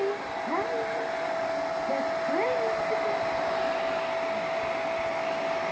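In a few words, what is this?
hair dryer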